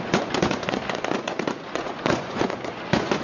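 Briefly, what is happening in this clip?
Fireworks display.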